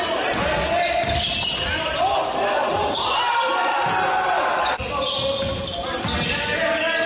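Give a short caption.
Basketball game in a gymnasium: the ball bouncing on the hardwood court, with frequent short knocks and indistinct voices calling out, all echoing in the large hall.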